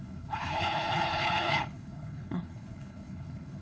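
Battery-powered touchless foaming soap dispenser's small pump motor running once for about a second and a half with a steady hum, triggered by a hand under the nozzle while the unit is being primed before any foam comes out. A faint tick follows about a second later.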